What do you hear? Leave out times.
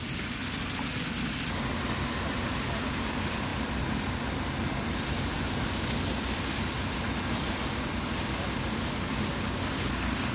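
A fire engine's engine and pump running steadily.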